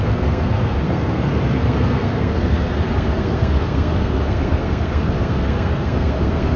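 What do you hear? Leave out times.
Helibrás AS350 B3 Esquilo helicopter's turbine and main rotor running steadily in cruise flight, heard loud from inside the cabin.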